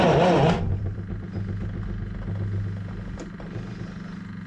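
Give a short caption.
Hercules ZXB generator engine running loud.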